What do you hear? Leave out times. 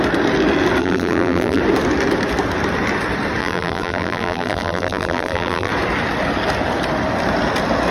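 Toy electric model train running on its track.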